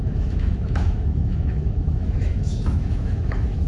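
A few soft thuds and scuffs of feet and bodies on a wooden studio floor as dancers perform a partner lift, over a low steady room hum.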